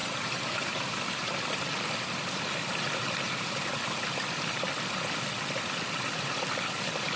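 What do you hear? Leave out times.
Steady rushing, water-like noise.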